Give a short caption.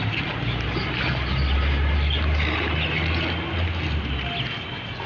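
Outdoor ambience of small birds chirping.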